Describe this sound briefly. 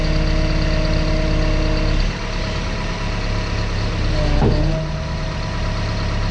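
Diesel engine of a 2017 Gehl V400 skid steer running as the machine manoeuvres and raises its lift arms, its note changing several times as the load changes.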